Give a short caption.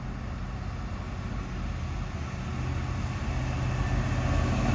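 A freight train of tank wagons passing on a nearby track.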